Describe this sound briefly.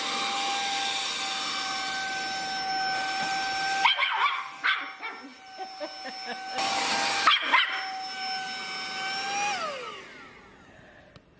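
Saker 3-in-1 cordless handheld mini vacuum with a crevice tool running.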